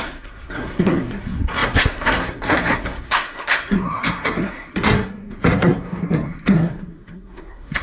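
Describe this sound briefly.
Sheet-metal breaker panel cover being handled and fitted back onto the breaker box: a string of clanks, knocks and scrapes.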